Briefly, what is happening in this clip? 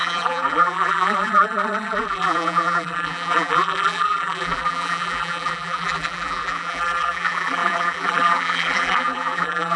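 KTM 150 SX single-cylinder two-stroke motocross engine racing, its revs climbing and dropping over and over through gear changes and corners, heard from on board the bike.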